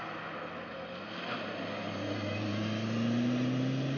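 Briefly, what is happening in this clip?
Rally cars at full throttle on a stage. One car's engine is heard revving up through the gears in the distance.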